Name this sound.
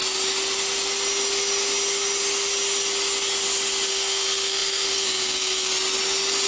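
angle grinder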